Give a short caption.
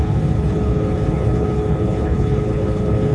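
Embraer E175's GE CF34-8E turbofan engines at climb power, heard inside the cabin: a loud, steady rumble with several steady whining tones held above it.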